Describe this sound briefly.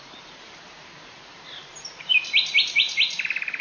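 Wild songbirds singing in woodland: several short phrases of fast repeated notes.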